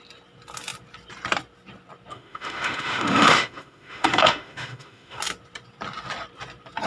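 Serrated bread knife sawing through the crunchy crust of a sourdough loaf, with crackling crust and scraping on the board. A few rasping strokes, the loudest about three and a half seconds in, then shorter scrapes and crackles.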